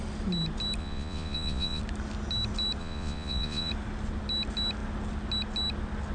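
Drone remote controller sounding its return-to-home alert: short high double beeps repeating about once a second, over a low steady hum and rumble.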